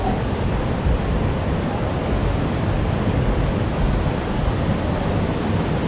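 Steady rush of a waterfall cascading into a pool of running water.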